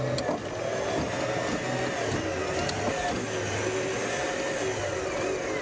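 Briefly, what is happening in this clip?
A boat's engine running steadily, with a dense wash of wind and water noise over it.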